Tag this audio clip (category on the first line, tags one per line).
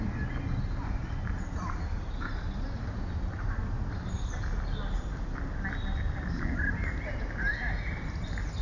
Soundscapes > Nature
artistic-intervention
natural-soundscape
phenological-recording
weather-data
raspberry-pi
modified-soundscape
sound-installation
soundscape
data-to-sound
nature
field-recording
Dendrophone
alice-holt-forest